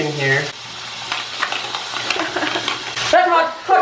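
Tap water running from a bathroom faucet into a sink and splashing over hands being washed, a steady hiss with small splashes. It breaks off suddenly near the end.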